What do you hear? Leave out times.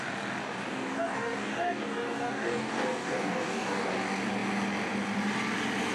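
Engines of several hobby stock race cars running at speed on a dirt oval. The pitches overlap and rise and fall as the cars accelerate and back off through the turns.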